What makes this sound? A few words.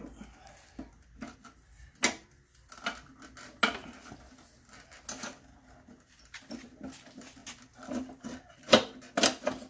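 lawn mower handle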